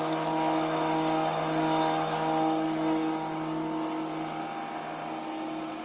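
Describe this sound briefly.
Milling machine with an endmill cutting a steel T-nut blank clamped in a vise: a steady spindle hum under a high cutting whine.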